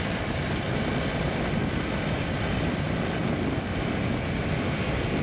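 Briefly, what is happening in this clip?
Motor vehicle driving along a rough road: a steady run of engine, tyre and wind noise, with no change in pace.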